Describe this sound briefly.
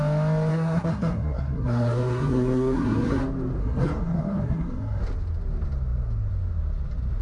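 Nissan 350Z's swapped 1JZ turbo inline-six accelerating hard from inside the cabin.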